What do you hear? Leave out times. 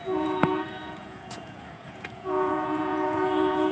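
Electric locomotive's two-tone air horn sounding four blasts.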